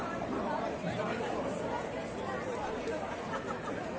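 Crowd chatter: many people talking at once, with no single voice standing out.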